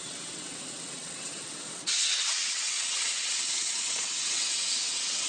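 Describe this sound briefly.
CNC plasma cutting torch cutting steel plate.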